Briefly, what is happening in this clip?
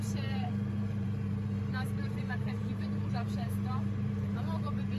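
Tractor engine running at a steady pitch, a constant low drone heard from inside the closed cab.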